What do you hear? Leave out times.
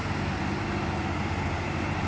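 Cars driving slowly down a race-circuit pit lane.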